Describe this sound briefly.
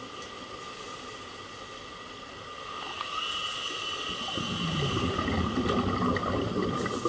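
Scuba breathing heard underwater.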